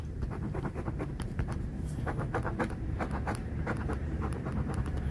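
Stylus tip tapping and stroking on a smartphone's glass touchscreen while drawing, in many short, quick, irregular strokes.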